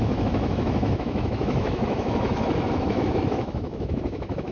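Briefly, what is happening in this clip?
Steady rumble and rush of a moving train heard from on board, with a low hum underneath.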